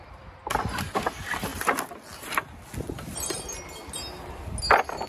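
Wooden boards and planks knocking and clattering against each other and the pallets as lumber is handled, in a burst of sharp knocks about half a second in and another near the end. A wind chime rings faintly in the background.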